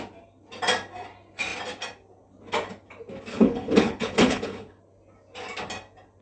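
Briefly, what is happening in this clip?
Dishes and cutlery clattering and clinking in short bursts.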